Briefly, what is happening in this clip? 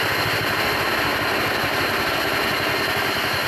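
Small engine of a portable bandsaw mill running steadily, with a hiss over its drone, growing fainter as the saw carriage travels away along the rails.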